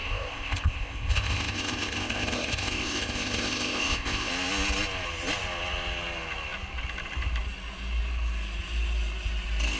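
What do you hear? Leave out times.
Vintage motocross bike's engine at race pace, its pitch climbing and dropping again and again as the rider opens the throttle, shifts and backs off, with wind buffeting the onboard microphone.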